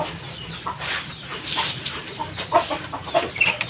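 Scattered short clucking calls of fowl over a steady low hum.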